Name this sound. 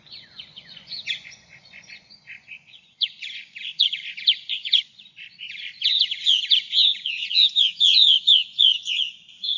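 bird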